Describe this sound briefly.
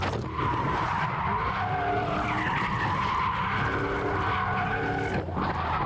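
Ford SN95 Mustang drift car's engine at high revs, its pitch climbing and dropping with the throttle.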